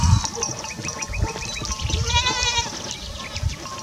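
A goat gives a wavering bleat a little after two seconds in, with shorter, fainter bleats before it, over low thumping rumble.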